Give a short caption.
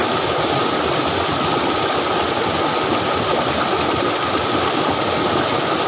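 Fast-flowing stream water rushing steadily over rocks.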